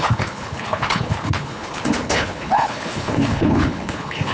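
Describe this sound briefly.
Border terriers playing on a tiled kitchen floor: claws clicking and scrabbling on the tile and rug in irregular flurries, with a few brief dog vocal sounds.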